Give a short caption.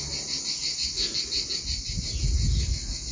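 Steady high-pitched chorus of cicadas outside. Under it are low rumbles and bumps from a phone camera being carried around.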